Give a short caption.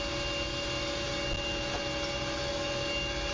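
Cabin noise inside an Agusta A109S Grand twin-turbine helicopter in flight. It is a steady low rumble with several steady whining tones held over it.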